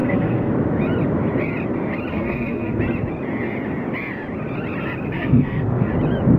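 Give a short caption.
A colony of burrowing parrots calling all at once: a dense, unbroken chatter of short, overlapping squawks.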